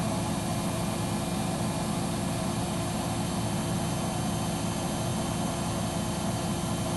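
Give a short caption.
Front-loading washing machine running on a cotton 40 °C cycle: a loud, steady motor hum with several held whining tones that do not change.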